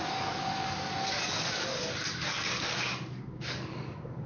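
Small electric motors and gears of a remote-controlled robot toy dog whirring as it moves, with a hissing noise in the middle that stops suddenly about three seconds in.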